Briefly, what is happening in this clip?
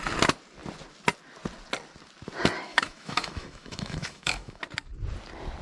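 A hiker's footsteps on a rocky trail: uneven, irregular steps.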